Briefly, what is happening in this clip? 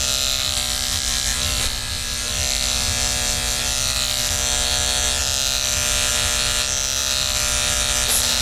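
Cordless electric hair clippers running steadily as the barber cuts along the side of the head.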